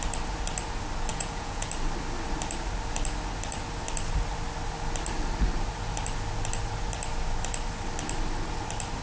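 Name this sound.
computer mouse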